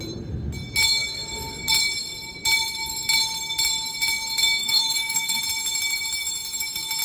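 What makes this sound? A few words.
bell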